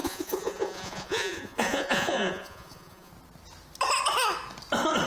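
A toddler's short cough-like sounds and laughs, about six in all, each falling in pitch, with short pauses between.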